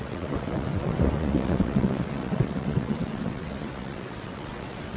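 Rain falling with a low rumble of thunder that builds about a second in and dies away after a couple of seconds.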